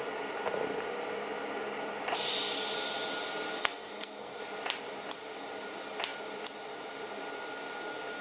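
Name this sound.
TIG welder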